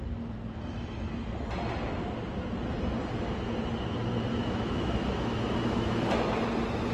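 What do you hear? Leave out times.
New York City subway train moving along the station track.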